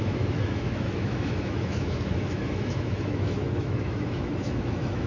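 Steady low mechanical hum of tea-processing machinery running, with a few faint ticks over it.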